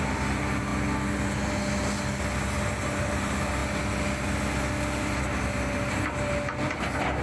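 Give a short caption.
Large excavator's diesel engine running steadily under load, with a steady hydraulic whine, while the bucket repeatedly chops and crushes an oil palm trunk, giving irregular woody knocks and cracks.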